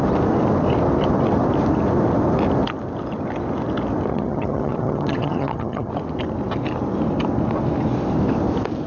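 Close-up chewing of sliced raw skate, with scattered small crunches, over a steady low rushing background noise that drops a little about two and a half seconds in.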